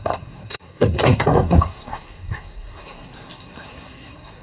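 A few light clicks of a plastic jar lid being handled, then about a second in a short, loud call lasting under a second.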